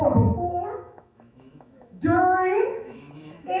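A woman preaching, with a drawn-out phrase and a short pause about a second in.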